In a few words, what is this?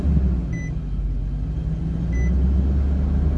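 car engine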